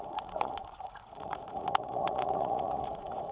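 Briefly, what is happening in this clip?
A snorkeler's breathing through the snorkel, picked up close by a camera mounted on the snorkel. Each breath is loud.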